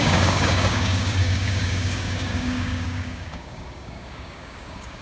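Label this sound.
freight train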